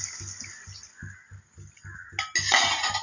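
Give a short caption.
Hot oil in an aluminium kadai sizzling loudly as liquid broth is poured over fried crabs.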